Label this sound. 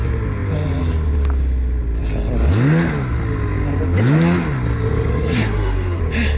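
snowmobile engine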